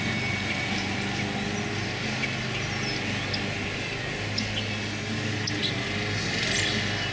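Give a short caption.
Low steady hum with a few faint, short, high chirps and ticks.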